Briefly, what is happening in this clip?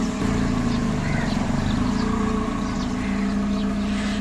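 Toyota Corolla sedan's engine idling steadily while the car stands still.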